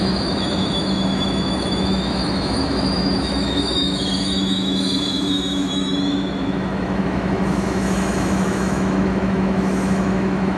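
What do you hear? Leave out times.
R62A subway train rumbling into the station and braking to a stop over a steady low hum.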